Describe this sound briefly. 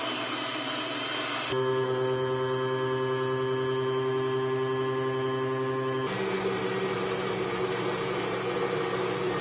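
Countertop blender motor running hard, whipping a thick shea butter mixture into cream.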